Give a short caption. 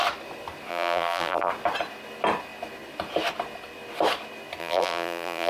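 Chef's knife slicing a raw carrot on a wooden cutting board.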